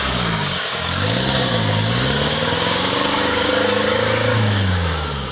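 Engine of a modified off-road 4x4 competition vehicle revving hard as it drives away over muddy ground. The revs rise and fall about three times, with a brief lift about half a second in and the highest revs near the end.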